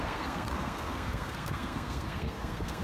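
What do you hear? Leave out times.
Steady city road traffic around a large roundabout.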